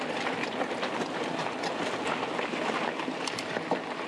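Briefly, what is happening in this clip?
Mountain bike rolling over rough dirt trail: a steady rush of tyre and ride noise, with frequent small clicks and knocks from the bike rattling over the bumps.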